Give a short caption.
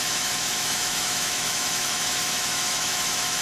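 Mercedes M119 5.0 V8 idling steadily in a W201 190 on a chassis dyno, with no revving, under a steady hiss and a thin high whine.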